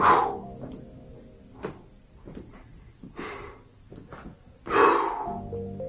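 A man breathing hard through his mouth as he works through resistance-band biceps curls: three loud exhales, a couple of seconds apart, the first and last the strongest, the breathing of effort near the end of a set.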